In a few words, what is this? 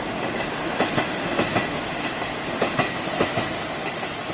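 passenger train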